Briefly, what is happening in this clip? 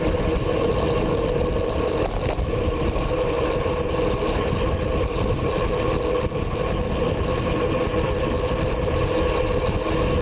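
Wind rushing over a handlebar-mounted GoPro on a road bike at speed, mixed with tyre noise on asphalt: a loud, steady rush with a constant hum through it.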